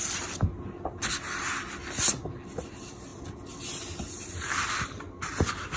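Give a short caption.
Stiff paper art print rustling and sliding as it is handled and moved over a table, in five or so swishes, with a few light knocks.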